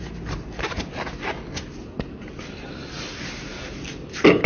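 Rustling and small handling clicks of clothing and a cap being put on and adjusted. A short, loud vocal sound, a sharp breath, comes near the end.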